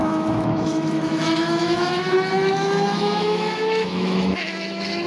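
Mazda rotary-engined race cars, a four-rotor 767 prototype among them, accelerating out of a corner with a high engine note. The note climbs steadily for about four seconds, drops at a gear change and then holds steady.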